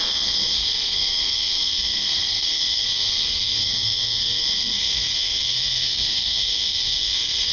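Steady shrill insect chorus, with a fainter higher chirping that pulses about once a second, over a low steady hum.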